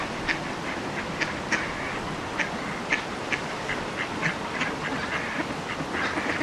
Lithuania, Vilnius, city ducks
ducks at river